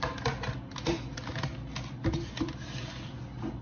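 About half a dozen light, irregular clicks and taps, the loudest about a second in, as small objects are handled on a kitchen counter.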